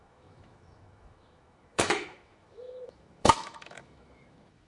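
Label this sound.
air rifle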